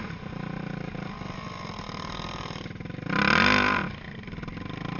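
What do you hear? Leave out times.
Yamaha YFZ450 quad's single-cylinder four-stroke engine revving in repeated throttle bursts as it is ridden through snow, its pitch rising with each burst and dropping back to lower running between them. There are about a dozen bursts.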